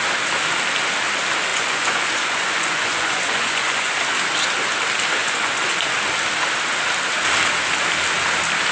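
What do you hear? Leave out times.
Steady rain falling on broad-leaved trees: an even hiss with an occasional sharper drop tick.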